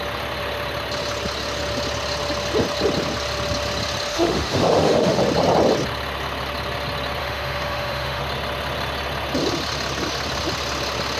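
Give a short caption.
Engine of a 2005 GMC C7500 box truck idling steadily.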